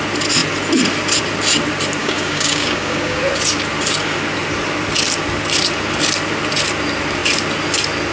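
Irregular light clicks and snips, a dozen or more, from hands preparing food at a glass bowl. The strongest one comes about half a second in.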